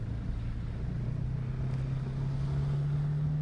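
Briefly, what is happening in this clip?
Yamaha N-Max 125 scooter's single-cylinder engine under way in traffic, its note climbing steadily as it pulls away, dropping, climbing again and holding.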